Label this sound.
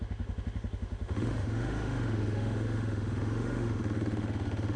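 motorcycle engine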